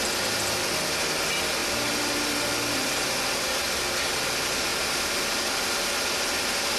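Industrial circular saw cutting machine for metal running, a loud, steady machine noise.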